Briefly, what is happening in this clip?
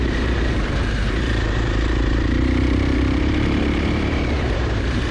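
KTM 500 dirt bike's single-cylinder four-stroke engine running steadily while riding, heard loud and close.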